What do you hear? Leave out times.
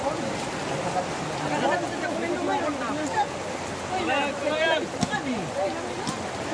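Steady rain falling.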